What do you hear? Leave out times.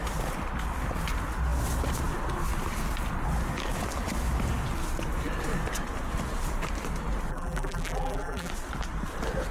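Footsteps of trail runners climbing a steep, wet, muddy path through grass and undergrowth: irregular short steps over a steady low rumble.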